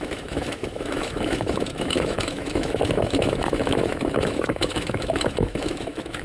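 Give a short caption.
Mountain bike rolling over rocky singletrack: a steady rattle of tyres on stones and the bike jolting.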